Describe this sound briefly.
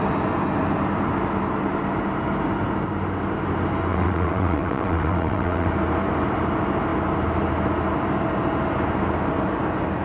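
Mack six-cylinder diesel engine of a 1977 Mack RS600L crane truck running steadily.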